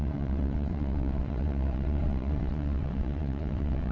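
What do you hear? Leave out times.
Shinkansen bullet train running at speed, heard from inside the passenger car as a loud, steady low rumble.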